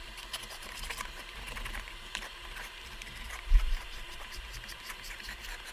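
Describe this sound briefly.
Hand sanding with a folded sheet of sandpaper on a wooden casting pattern coated with body filler, smoothing it toward shape.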